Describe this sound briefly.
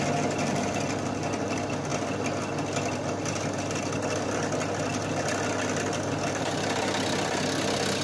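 Bench drill press motor running steadily while its bit drills holes into a wooden pole.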